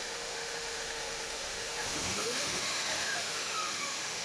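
Mercedes-Benz M271 four-cylinder petrol engine idling, then revved once about two seconds in: the pitch climbs quickly and falls back to a steady idle within a second or two.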